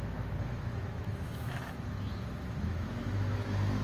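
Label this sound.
traffic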